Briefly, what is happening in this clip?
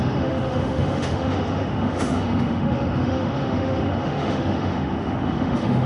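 Steady mechanical rumble with a low hum, and a few light clicks as a dial-gauge hardness tester's handwheel and load lever are worked on a shovel blade.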